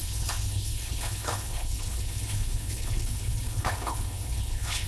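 Hot oil sizzling in an aluminium kadai with cumin seeds and turmeric powder, a steady hiss broken by a few sharp pops and crackles.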